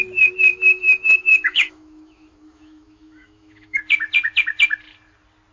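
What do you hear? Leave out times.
A bird singing.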